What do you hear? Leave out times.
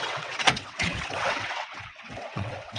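Wind and water around a small fishing boat, broken by several sharp knocks and clicks against the boat as a freshly caught squid is handled and put into the hold.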